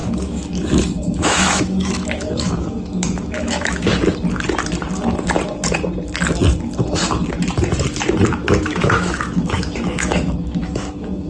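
French Bulldog biting and chewing strips of raw red bell pepper, giving irregular wet crunches and mouth smacks, with the loudest crunch a little before nine and a half seconds in.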